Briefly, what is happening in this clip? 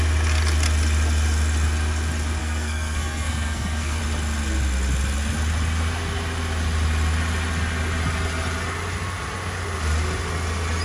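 Small crawler bulldozer's diesel engine running under load with a deep, steady drone.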